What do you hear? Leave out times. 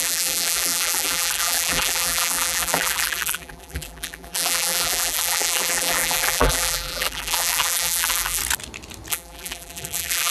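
Wax paper crinkling and rustling as it is folded and pressed tightly around a sandwich, in long stretches broken by short pauses.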